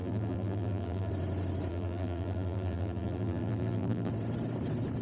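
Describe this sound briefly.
Off-road vehicle's engine running loudly under changing throttle.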